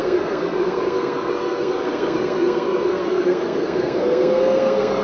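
Antminer S9 ASIC miner running, its 120 mm cooling fans whirring steadily through a silencer shroud on the intake and exhaust. A steady hum sits under the air noise, and its pitch rises slightly about four seconds in as the fans speed up.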